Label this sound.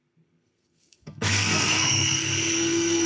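food processor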